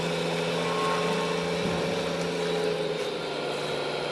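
Radio-controlled heavy truck's engine sound, a steady low hum with overtones, easing slightly about three seconds in.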